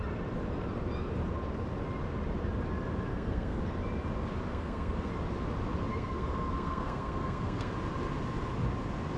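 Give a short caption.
Escalator running, a steady mechanical rumble with a constant hum riding over it.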